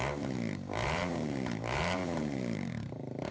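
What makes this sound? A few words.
motorcycle exhaust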